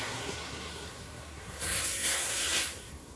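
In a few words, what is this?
air conditioner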